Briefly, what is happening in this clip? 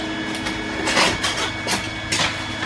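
Utility cutter knife cutting and scraping a block of rigid foam board, irregular short scratchy strokes with the block knocked and handled now and then, over a faint steady hum.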